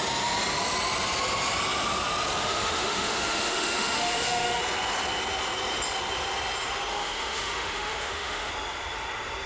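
R-160 New York City subway train accelerating out of the station, the whine of its AC traction motors rising steadily in pitch over the rumble of wheels on the rails.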